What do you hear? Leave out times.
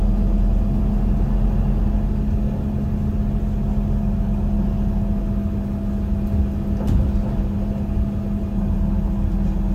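Van Hool NewA309 city bus with its MAN diesel engine and ZF gearbox, heard from inside the cabin: the engine runs steadily while driving.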